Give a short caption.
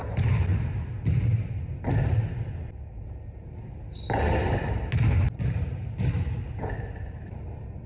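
Basketball bouncing on a hardwood gym floor and striking the rim and backboard during free-throw shooting.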